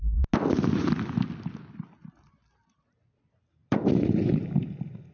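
Homemade desi bomb in an iron tin packed with lime powder exploding and bursting the tin. A sudden bang comes about half a second in and dies away over a second or so. After a silent stretch a second bang follows about four seconds in.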